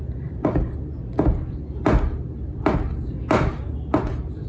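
Knife slicing through hard-boiled eggs and knocking on a cutting board, about eight strokes at an even pace of roughly one every two-thirds of a second.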